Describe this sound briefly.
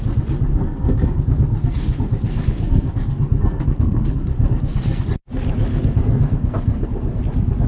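A sailboat's auxiliary engine idling at the dock before casting off: a steady low running rumble with a fast even pulse.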